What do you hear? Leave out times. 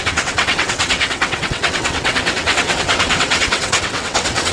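NSW 38 class 4-6-2 steam locomotive 3801 running at the head of its train, heard from an open carriage window: a fast, steady stream of exhaust beats over the continuous rumble and clatter of the carriage wheels on the rails.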